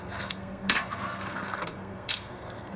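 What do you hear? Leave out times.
Fingerboard ridden on a glass tabletop.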